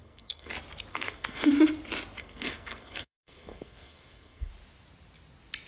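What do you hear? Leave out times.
Raw beetroot being bitten and chewed with crunches. After a short gap come crisp bites into raw garlic.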